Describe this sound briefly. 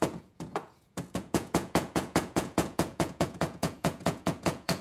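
Ball-peen hammer tapping gasket material against the cylinder flange of an antique Maytag upright engine, cutting out a head gasket.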